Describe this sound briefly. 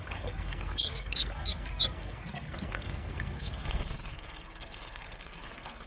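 Songbirds calling in repeated bursts: sharp high chirps, quick trills and falling whistles.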